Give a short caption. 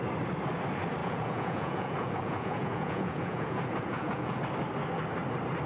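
Goods wagons of a passing freight train rolling by on the rails: a steady rumbling run.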